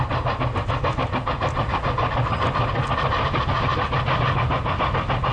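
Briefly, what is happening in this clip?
Two China Railways QJ 2-10-2 steam locomotives double-heading a freight train, working hard with a quick, steady stream of exhaust chuffs. The beats grow steadily louder as the engines approach.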